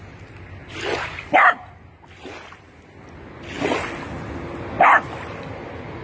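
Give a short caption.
A dog barking.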